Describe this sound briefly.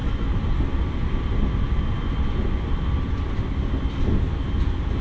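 E501 series electric train running, heard inside motor car MoHa E501-2: a steady low rumble of wheels and running gear on the rails. A faint high whine fades in and out over it.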